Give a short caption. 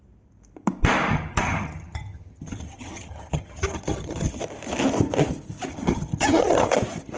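Glossy slime being mixed and squished by hand, a dense run of sticky clicks and crackling pops.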